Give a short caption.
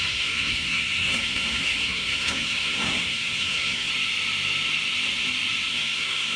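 Electric log saw bench with a 500 mm circular blade, spinning with a steady whine and cutting through firewood logs.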